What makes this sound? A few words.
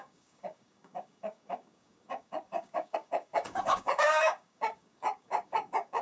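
chicken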